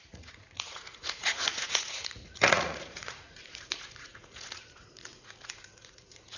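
Plastic wrapping being crinkled and peeled off a tin of airgun pellets: irregular crackles and rustles, with a louder crinkle about two and a half seconds in.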